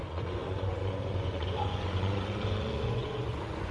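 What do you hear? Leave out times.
Off-road truck engines running under load, a steady low drone that rises and falls a little in pitch, as a caged rock crawler tows a Toyota pickup up a muddy hill.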